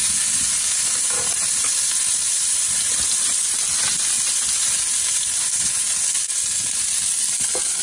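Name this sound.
frying pan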